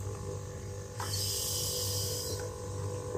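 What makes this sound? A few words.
refrigerant valve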